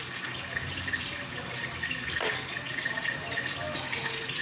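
Kitchen knife paring the skin off a raw potato by hand, with two sharp clicks about two and a half seconds apart, over a steady low hum and the faint bubbling of a covered pot of chicken soup boiling.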